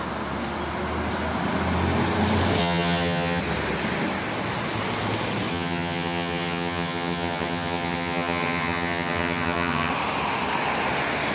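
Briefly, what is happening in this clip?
Steady city street traffic.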